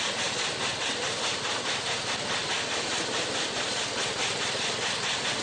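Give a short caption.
Steam locomotive running with a fast, steady chuffing rhythm and a hiss of steam.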